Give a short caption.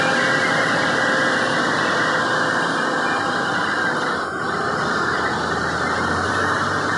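Heavy-haul tractor unit's diesel engine running steadily as the long multi-axle trailer rig rolls slowly past, with road and tyre noise.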